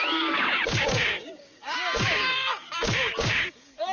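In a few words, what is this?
blows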